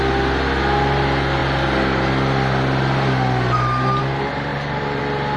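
Thomas LB 85 skid steer's engine running close by as the machine manoeuvres, steady, easing off briefly past the middle and picking up again near the end.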